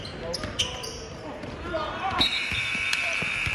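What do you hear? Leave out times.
Basketball game in a large gym: the ball bouncing amid players' and spectators' shouting.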